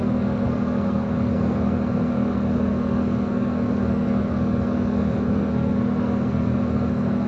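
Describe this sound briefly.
Inside a Solaris Urbino 18 articulated diesel bus standing almost still, the engine idling with a steady low hum.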